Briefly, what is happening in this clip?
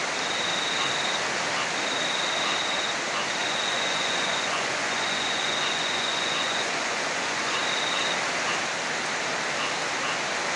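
Steady heavy rain, a dense even hiss.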